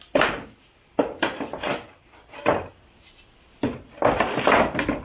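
Claw hammer knocking against the boards of a wooden pallet to work the slats loose from the frame: a series of irregular sharp knocks, several close together near the end.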